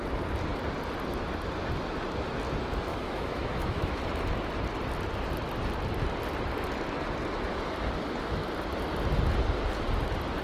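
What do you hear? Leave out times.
Steady rumbling wind buffeting the microphone.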